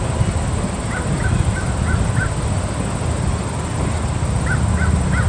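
Outdoor ambience: a steady low rumble with a few short bird chirps, in a cluster about a second in and another near the end.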